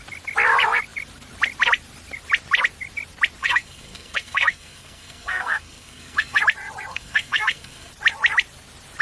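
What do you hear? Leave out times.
Common quail calling over and over.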